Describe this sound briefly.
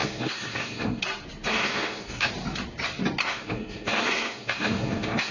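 Automatic square tin can making line running: a dense, irregular clatter of metal clanks and knocks over a steady machine noise.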